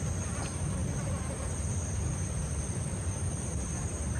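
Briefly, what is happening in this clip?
Steady high-pitched drone of insects, two unbroken shrill tones, over a low rumble, with a few faint clicks.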